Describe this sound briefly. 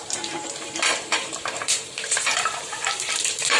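A metal spoon scraping and knocking against a non-stick frying pan as green chillies, peanuts and garlic are stirred in a little hot oil, with a light sizzle of frying.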